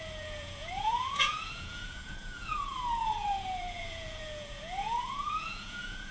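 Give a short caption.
Fire truck siren wailing, heard from inside the cab.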